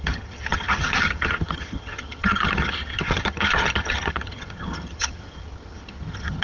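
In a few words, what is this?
ski gear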